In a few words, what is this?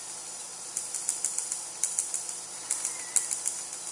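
drawing tablet stylus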